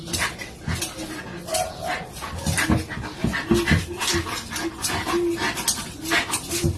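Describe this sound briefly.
Dog panting hard and fast while mounting another dog, a quick irregular run of breaths with a few faint short whines.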